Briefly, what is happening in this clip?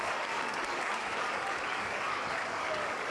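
Audience applauding steadily, with a few voices among the clapping.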